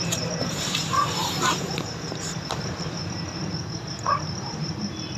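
Crickets chirping faintly and steadily, a high, fast-pulsing trill. A single sharp click sounds a little over two seconds in.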